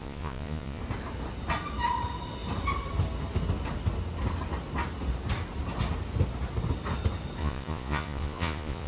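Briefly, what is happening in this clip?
Hiroden Green Mover APEX low-floor articulated tram pulling in close by over curved track and points: a low rumble with its wheels clicking over rail joints.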